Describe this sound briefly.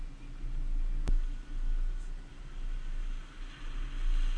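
Jeep Wrangler driving slowly along a muddy off-road trail: a steady, deep engine and drivetrain rumble with tyre noise over mud and ruts.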